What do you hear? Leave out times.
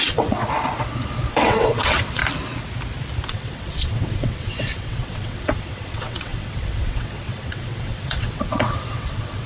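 Sparse, faint clicks and taps from hands handling sequins and a glue bottle on a paper scrapbook page.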